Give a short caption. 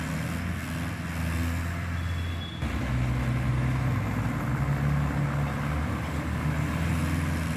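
Tractor diesel engine running steadily, a low even drone.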